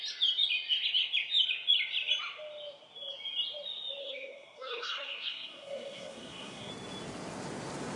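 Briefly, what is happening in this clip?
Countryside ambience.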